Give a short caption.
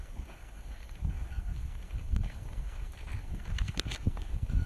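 Wind buffeting the microphone in irregular gusts, with footsteps on a path and a few faint bird chirps.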